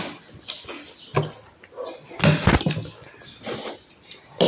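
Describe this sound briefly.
Children's plastic spoon and fork clicking and scraping against plates, in scattered short strokes.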